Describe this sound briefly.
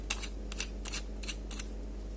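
Brass cap of a fountain pen pushed onto its brass front section.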